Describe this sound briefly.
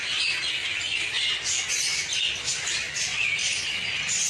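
Many African lovebirds chattering and squawking at once: a dense, unbroken din of shrill, high-pitched chirps and squawks.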